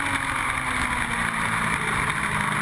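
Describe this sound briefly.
Onboard sound of a sport motorcycle ridden hard on a race track.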